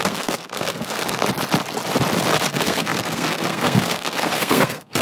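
Parcel packaging being opened by hand: a steady crackle of crinkling and rustling, with a short break near the end.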